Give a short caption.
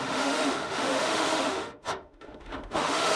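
Light clicks and clinks as a bimetal hole saw is fitted to a cordless drill.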